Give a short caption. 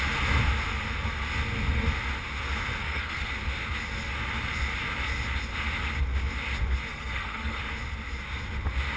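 Wind rushing over a helmet-mounted microphone on a moving Suzuki V-Strom 650 motorcycle, with the bike's V-twin engine running underneath. It eases off for a while.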